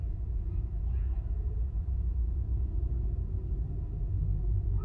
Kaliningrad, Russia, metallic bridge
contact microphones on abandoned bridge, low frequencies
Kaliningradskaya oblast, Russia, 8 June